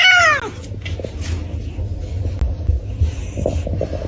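A grey cat gives one loud, drawn-out meow that rises and then falls in pitch and sounds like "out!". It comes right at the start, with a low rumble running underneath.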